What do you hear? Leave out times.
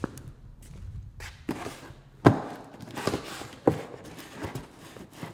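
A series of irregular knocks and thumps, about nine in all.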